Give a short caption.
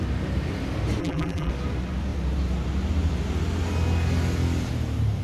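Road traffic.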